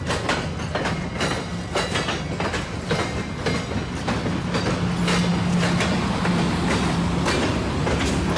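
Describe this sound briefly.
Passenger coaches of a train rolling slowly past close by, their wheels clicking over rail joints in quick, uneven succession.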